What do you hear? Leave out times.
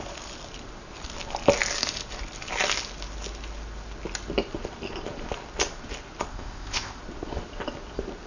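Close-miked crunching bites into a corn dog crusted with fried potato cubes.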